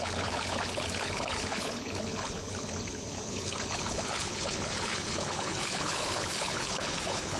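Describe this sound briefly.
Irregular splashing and sloshing of shallow, weedy water as a hooked buffalo fish thrashes and a wader moves through it.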